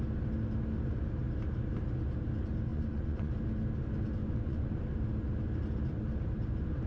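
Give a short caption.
Steady drone inside the cab of a 311D diesel-electric locomotive hauling a heavy freight train: engine and running noise with a low hum and a few steady tones over it, unchanging throughout.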